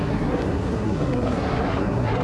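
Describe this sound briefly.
Riding noise from a BMW G 310 GS motorcycle on a badly broken, potholed road: a steady wind rush on the microphone with a run of small knocks and jolts from the bumps.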